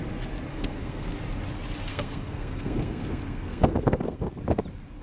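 Car cabin noise while driving slowly, a steady low rumble of engine and tyres with wind buffeting the microphone. A quick run of sharp knocks comes about three and a half seconds in.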